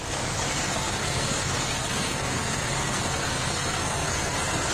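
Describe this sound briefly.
Fire engine's diesel engine idling steadily.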